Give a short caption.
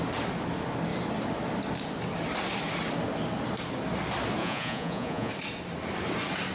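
Utility knife scoring a 1/16" maple veneer along a steel straight edge.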